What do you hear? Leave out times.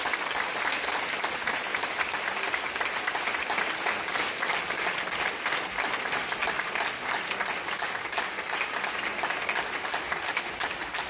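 Audience applauding.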